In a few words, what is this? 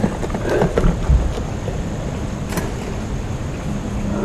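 bow shot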